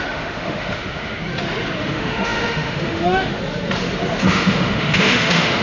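Live ice hockey play from rinkside: skates scraping the ice, with sharp clacks and knocks of sticks and puck, one clear knock about four and a half seconds in. Faint voices from the crowd sit underneath.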